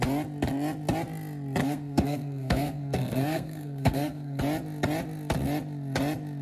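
Nissan Maxima's V6 engine being revved in quick repeated blips, about three a second, each with a sharp exhaust crack, over a steady drone. It is the pop-and-bang of a car tuned to shoot flames from the exhaust.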